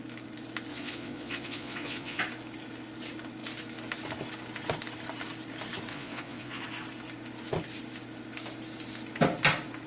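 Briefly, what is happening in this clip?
Eggs frying in hot leftover sausage grease in a nonstick pan, with a steady sizzle and small pops of spattering fat.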